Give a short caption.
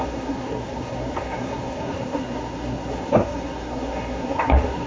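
Scattered knocks and clacks of someone working in a kitchen.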